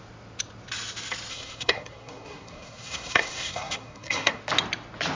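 A green apple being peeled and cut with a small blade over a bowl: soft scraping and cutting with scattered light clicks, busier near the end.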